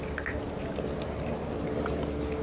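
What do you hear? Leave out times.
Several puppies crunching dry kibble, heard as scattered crisp clicks of chewing, over a steady low hum.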